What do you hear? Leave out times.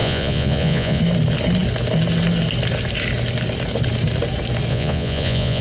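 Four eggs sizzling and crackling in a ceramic nonstick frying pan, with a silicone spatula working around the edges of the whites. A low, wavering hum runs underneath.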